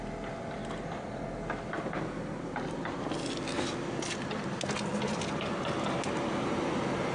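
A steady low hum, joined by a scatter of small sharp clicks and rustles between about one and a half and six seconds in.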